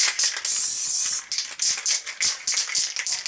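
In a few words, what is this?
spray paint can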